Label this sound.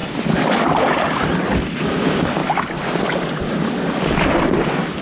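wading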